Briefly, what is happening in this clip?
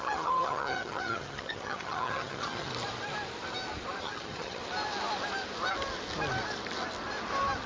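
Flock of Canada geese honking, many faint, overlapping calls without a break.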